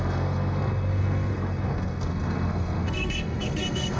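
Hammerhead GTS 150 go-kart's 150cc four-stroke single-cylinder engine running at a steady speed under way, loud and close from the driver's seat. Near the end a few short high-pitched squeaks cut in over it.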